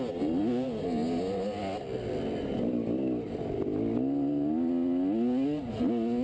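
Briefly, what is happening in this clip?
1989 Honda CR250R's two-stroke single-cylinder engine, heard from on board, revving up and dropping back over and over as it is ridden flat out, the pitch climbing and falling many times.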